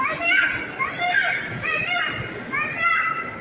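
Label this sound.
child voice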